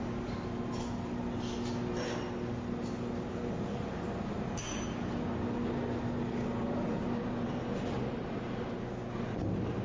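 Packaging line machinery running: a vibratory feeder, bucket elevator and combination weigh scale giving a steady hum, broken by scattered light clinks and knocks.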